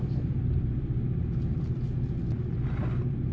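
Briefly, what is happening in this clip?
A steady low mechanical hum, like a motor or fan. Over it, a faint click and soft scrapes as mashed potato is dropped and spread over vegetable filling in glass bowls.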